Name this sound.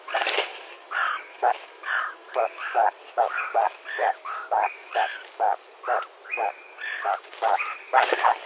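nightjar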